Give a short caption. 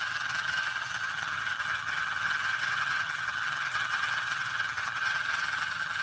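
Small 12-volt DC electric motors running a homemade magnet-crankshaft and flywheel rig.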